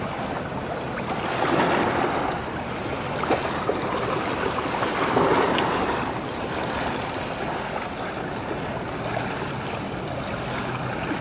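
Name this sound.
waves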